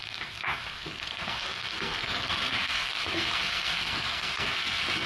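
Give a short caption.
Food pieces sizzling in hot oil in a metal kadai while being stirred with a steel spoon.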